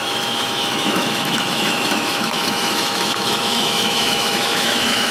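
Small electric motor of a Graham Farish N gauge Class 08 model shunter whirring steadily as it hauls a heavy rake of loaded hopper wagons along the track, slowly getting a little louder as it comes closer, with a few faint clicks.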